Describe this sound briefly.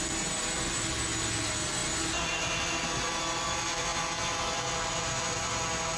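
Quanser Qball quadrotor's four propellers spinning in flight: a steady hum made of several fixed tones.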